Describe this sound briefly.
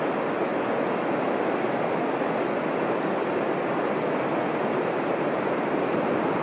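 Shallow river rapids rushing steadily.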